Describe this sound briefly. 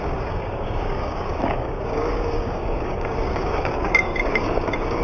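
Traxxas TRX-4 scale RC crawler climbing a loose dirt slope: its small electric motor and geared drivetrain running, with the tyres working over dirt and gravel under a steady rushing noise.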